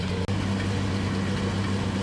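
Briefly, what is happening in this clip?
1951 Dodge B-series truck's flathead six-cylinder engine running steadily as the truck is driven slowly.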